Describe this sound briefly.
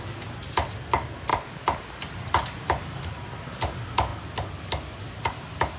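Meat cleaver chopping roast pork.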